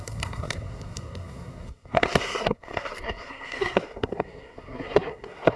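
Camera handling rustle, then, after a brief cut about two seconds in, a run of loud knocks and scraping clatter as a small action camera bumps against the concrete sewer pipe. It is heard through the camera's own microphone over a steady low tone.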